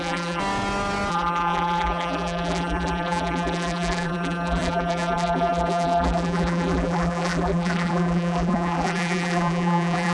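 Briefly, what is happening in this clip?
Honda race car's four-cylinder engine heard from inside the cockpit under hard acceleration.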